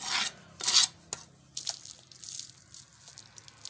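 A knife scraping and cutting through a fish on a wooden chopping block, with wet scraping sounds: two short scrapes in the first second, the second one louder, then a few faint clicks.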